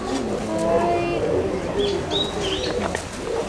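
Birds calling: a few short, high chirps about halfway through, over a low murmur of voices.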